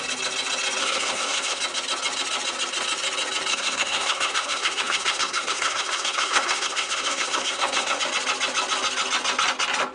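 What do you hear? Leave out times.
Stanley handsaw cutting through a wooden board in quick, even back-and-forth strokes.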